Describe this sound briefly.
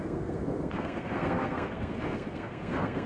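Wind rushing and buffeting over the microphone of a camera mounted on a bicycle on a fast road descent, a steady rumbling rush that gusts and flutters.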